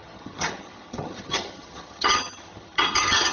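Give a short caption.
Small drilled square steel blocks dropped by hand onto a steel plate: a few separate knocks.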